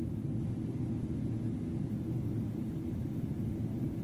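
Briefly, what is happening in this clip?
Steady low rumble of airliner cabin noise, the engines and airflow heard from inside the cabin, as the plane descends on approach.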